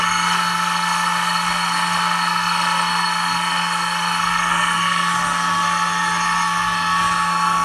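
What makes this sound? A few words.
electric motor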